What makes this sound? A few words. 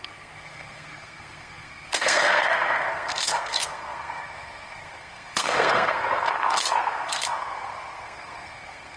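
shotgun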